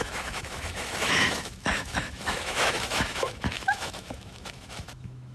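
A pit bull and another dog licking and snuffling at each other's mouths: wet licking clicks and noisy breaths, with a brief high squeak near four seconds in. The sound drops away about five seconds in, leaving a faint low hum.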